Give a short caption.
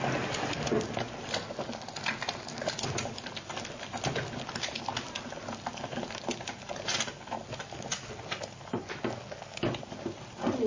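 An egg frying in oil in a small pan on a gas burner: steady sizzling dotted with many sharp crackles and pops.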